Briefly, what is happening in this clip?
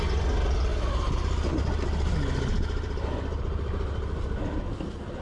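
Small motorcycle engine running, its revs rising and falling, with a few knocks.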